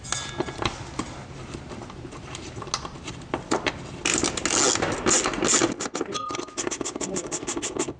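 Hand ratchet turning a 13 mm socket on an extension, clicking in quick runs with short pauses as the driveshaft carrier's mounting bolts are tightened. Before that, metal bolts and washers scrape and clink as they are fitted, with a louder burst of rapid scraping and clicking about halfway through.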